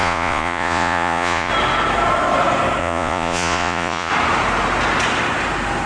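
Ice hockey play in a rink: sharp clacks of sticks and puck, the loudest right at the start and another about three seconds in, over steady rink noise.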